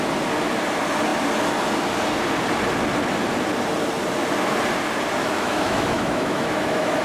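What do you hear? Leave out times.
Large press line running.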